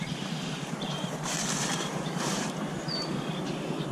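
Footsteps rustling and crunching through brush and dry grass, two louder steps in the middle, over steady outdoor background noise.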